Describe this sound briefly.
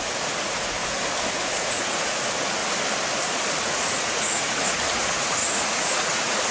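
Muddy flash-flood water rushing in a steady, even wash of noise as it flows across open ground.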